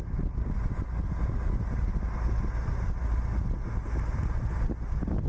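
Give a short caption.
Self-propelled field sprayer's engine running steadily while its suspended aluminum boom arms fold, with heavy wind noise on the microphone.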